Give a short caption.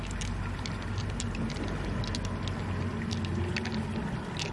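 Pearls clicking lightly against each other and against the open freshwater mussel shell as they are picked out by hand, a scatter of small ticks over a steady low rumble.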